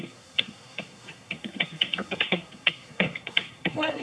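A rapid, irregular series of light clicks and taps, several a second, with no speech.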